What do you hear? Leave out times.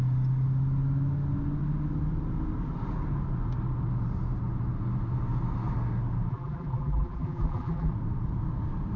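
Dodge Charger Daytona 392's 6.4-litre HEMI V8 running at highway cruising speed, heard from inside the cabin over steady road and tyre noise.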